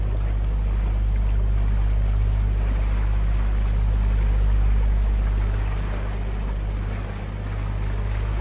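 Open canal tour boat under way: its motor running with a steady low hum, and water rushing and splashing in the wake.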